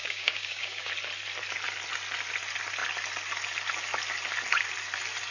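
Whole sardines frying in hot oil in a nonstick pan, the oil sizzling steadily with frequent small pops and crackles. The oil keeps sizzling while the fish is still raw; the cook's rule is that the fish is done when the sizzling stops.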